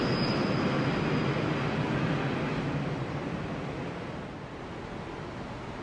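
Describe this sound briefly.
Freight train of car-carrier wagons rolling past.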